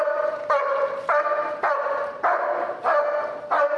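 German Shepherd protection dog barking repeatedly and steadily, about seven loud barks in a row, one every half second or so. It is aggressive guard barking at a decoy in a bite jacket who circles the dog while it holds its position beside its handler.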